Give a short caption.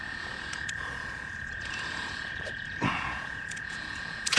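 A frog trilling in one long, steady, unbroken high call.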